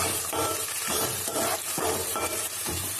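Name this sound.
frying food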